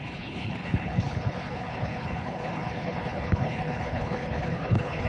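Distant 81 class diesel-electric locomotive running light, a steady engine rumble with a faint hum of steady tones. A few sharp clicks stand out over it, the loudest two about three and a half and five seconds in.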